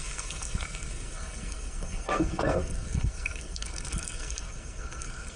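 Coconut milk pouring and trickling through a small plastic strainer into a metal pot as the grated coconut is squeezed by hand. Two short sharp louder sounds come a little over two seconds in.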